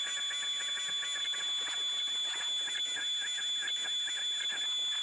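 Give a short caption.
Tormach PCNC 440 CNC mill running a sharp engraver through brass: a steady high-pitched spindle whine with a faint wavering cutting sound under it as the tool traces lettering.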